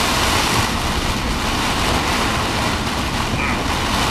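Torrential rain beating on a moving vehicle's roof and windshield, heard from inside the vehicle over road noise: a steady, loud hiss.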